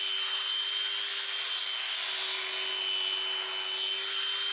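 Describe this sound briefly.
Electric sheep shears running steadily as they clip through a sheep's fleece, a constant motor hum and high whine over a hiss of cutting.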